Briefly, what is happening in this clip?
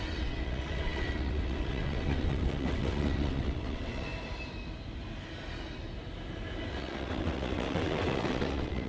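Union Pacific freight train rolling past, its cars' steel wheels clicking steadily over the rail joints under a continuous rumble, with high wavering squeals from the wheels.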